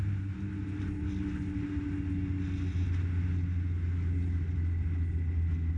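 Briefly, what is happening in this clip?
A road vehicle's engine running steadily at road speed, recorded on board, with tyre and wind noise.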